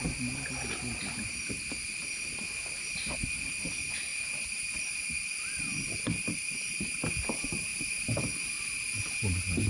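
Cicadas droning steadily, a high, even shrill with fainter higher tones above it. Scattered soft knocks and splashes of kayak paddles underneath.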